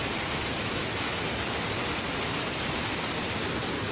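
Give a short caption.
Steady rush of a waterfall cascading over rock into a pool, an even roar of falling water.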